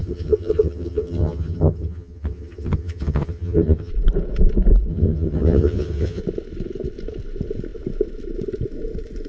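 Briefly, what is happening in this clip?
Muffled underwater noise picked up by a submerged camera.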